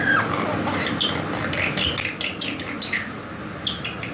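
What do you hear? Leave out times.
Pet budgerigar chattering.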